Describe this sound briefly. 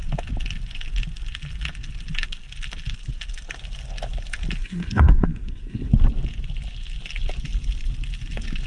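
Underwater sound through a GoPro's waterproof housing as a spearfisher swims along a rocky seabed: muffled water noise with scattered clicks and crackles.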